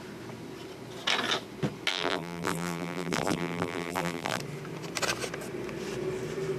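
Sealed cardboard boxes of hockey cards being shifted off a stack and picked up: a scatter of sharp taps and knocks, about eight in all, the loudest about halfway through, over a low steady hum.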